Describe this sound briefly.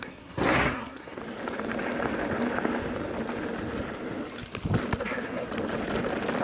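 Mountain bike rolling fast down a dirt and gravel trail, making a steady rushing noise from the tyres and bike. A few sharp knocks come from bumps.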